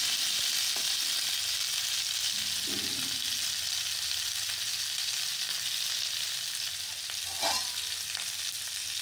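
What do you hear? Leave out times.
Stuffed capsicums sizzling in hot oil in a pan, with a few knocks of a wooden spatula. The sizzle slowly thins.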